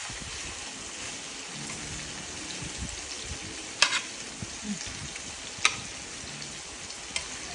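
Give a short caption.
Thin-sliced beef and vegetables sizzling steadily in a frying pan on a portable gas stove. A utensil clicks sharply against the pan a few times as the meat is turned.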